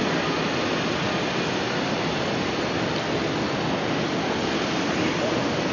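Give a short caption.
Steady outdoor city-street ambience: an even wash of noise with no single sound standing out.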